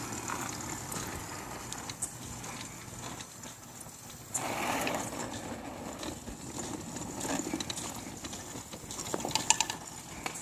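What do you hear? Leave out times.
Homemade remote-controlled four-wheel-drive robot driving on concrete: motor and tyre noise coming and going.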